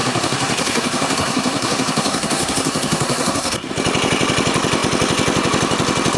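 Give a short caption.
An engine running steadily at a constant speed.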